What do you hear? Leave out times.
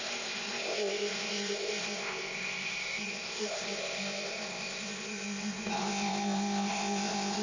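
Random orbital sander running with its hose-connected dust extractor.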